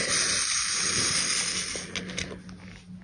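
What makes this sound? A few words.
beads in tray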